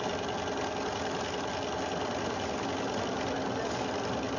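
Bernina B 335 electric sewing machine running steadily at stitching speed, sewing a long topstitching seam along the edge of a fabric headband.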